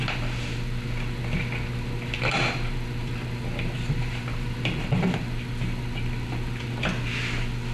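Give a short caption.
Thin sheet-metal support brackets for an old-work electrical box being worked into a drywall opening: scattered metal clicks, scrapes and small knocks.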